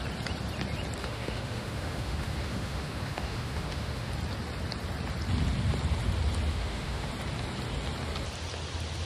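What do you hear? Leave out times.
Steady rain falling on river water and wet rocks, an even hiss of drops.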